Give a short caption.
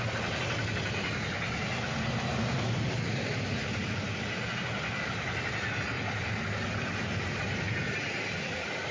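A freight train of car-transporter wagons behind an electric locomotive passing close at speed.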